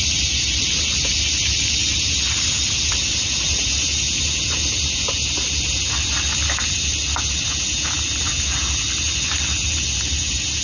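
Steady high-pitched hiss of insects, with a low rumble beneath and a few faint clicks near the middle.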